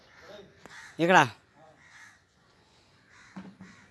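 Crows cawing faintly several times, with a man's short loud shout about a second in.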